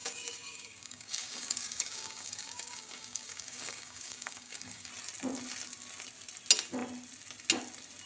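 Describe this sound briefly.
Egg-coated bread slices sizzling in oil on a flat iron pan (tawa), with a steel spatula scraping and pressing against the pan.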